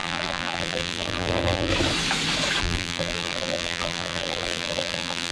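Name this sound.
running water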